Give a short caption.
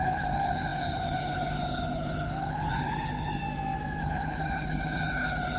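Fire truck siren in a long, slowly falling wail.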